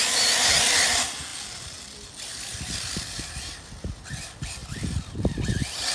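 Arrma Typhon 6S RC buggy's brushless electric motor whining as it drives through thick grass, with a loud hiss that dies down after about a second and a half. Low irregular rumbles and thuds follow.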